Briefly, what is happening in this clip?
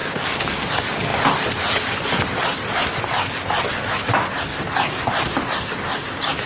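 Whiteboard eraser rubbing back and forth across a whiteboard: a faint, steady run of quick scrubbing strokes as the board is wiped clean.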